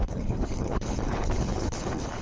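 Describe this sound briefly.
Wind buffeting the microphone of a POV camera on a skibob at speed, a loud continuous rush with low rumble, mixed with the hiss and scrape of the skibob's skis on hard-packed snow.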